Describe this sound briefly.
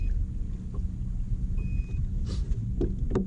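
Low, fluctuating rumble of wind buffeting the camera microphone on an open boat.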